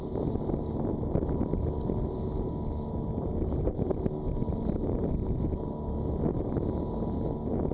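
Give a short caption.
Motorboat engine running steadily, with strong wind gusting over the microphone.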